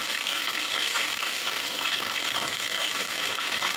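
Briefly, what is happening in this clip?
A water jet spraying steadily onto wet dirt ground, making a constant gushing hiss.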